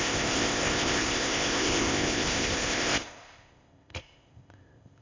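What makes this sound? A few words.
impact wrench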